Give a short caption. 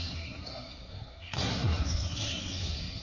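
Volleyball being played in an echoing sports hall.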